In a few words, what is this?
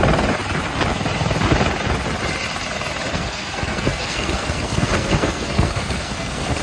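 helicopter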